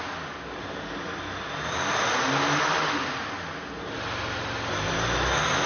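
Jeep Gladiator's 3.0L EcoDiesel V6 turbodiesel idling and revved twice. The first rev, about two and a half seconds in, goes through the stock exhaust; the second, near the end, goes through an MBRP 3-inch XP Series stainless filter-back turn-down exhaust.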